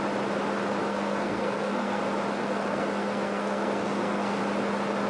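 Room tone: a steady low electrical hum over faint hiss, with no handling sounds.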